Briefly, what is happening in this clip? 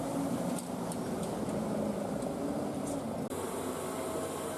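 Heavy diesel truck engines labouring up a steep hairpin climb, a loud steady drone whose pitch shifts and breaks off abruptly a few times.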